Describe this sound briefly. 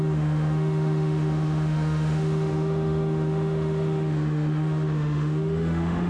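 Jet ski engine running at cruising speed.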